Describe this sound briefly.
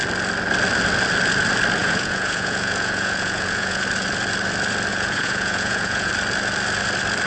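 Suzuki Intruder VL1500 V-twin engine running at steady cruising speed, with wind rushing over the microphone. The engine note shifts a few times.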